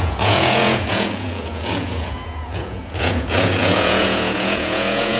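Monster truck engine revving hard, the pitch and loudness rising and falling several times.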